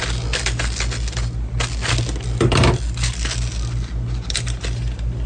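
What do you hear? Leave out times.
Hard plastic retail packaging of a fishing lure being cut open and crinkled, with several sharp clicks scattered among the crackling.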